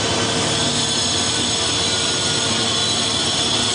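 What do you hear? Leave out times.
A machine running steadily: a continuous whine with several high tones over a hiss, holding an even level.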